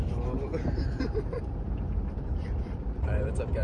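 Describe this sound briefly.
Steady low road and engine rumble in the cabin of a moving coach bus, with voices now and then over it.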